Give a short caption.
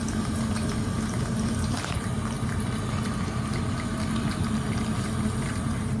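Thin stream of water trickling from a bathroom sink faucet into the basin, with a cat drinking from the stream.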